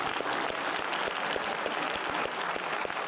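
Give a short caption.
Audience applauding.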